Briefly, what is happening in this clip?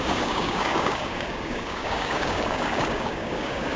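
Sea water washing steadily against a rocky shoreline, an even rushing with no pauses.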